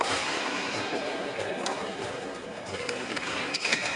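Badminton hall sounds: sharp hits of a racket on a shuttlecock and short squeaks of shoes on the court floor, over a murmur of people in the hall.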